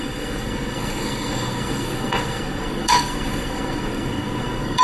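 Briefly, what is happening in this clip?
Metal tongs clinking against a stainless steel sauté pan and a ceramic plate as pasta is served out: scattered sharp clinks, each with a short ring.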